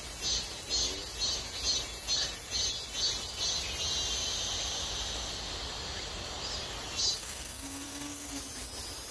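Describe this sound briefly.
Cicadas singing in persimmon trees.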